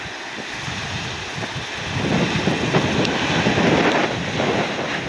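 Gusty wind buffeting the microphone over the jet engines of a Japan Airlines Boeing 787 landing in a strong crosswind. The rumble grows louder about two seconds in.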